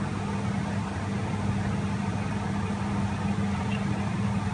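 Steady low machine hum with a constant pitched tone, unchanging throughout.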